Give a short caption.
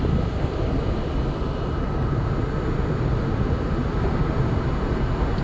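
R32 subway train running steadily, heard from the front of the car: a loud, even rumble of wheels on rail and traction motors, with a faint high steady whine and a couple of small ticks.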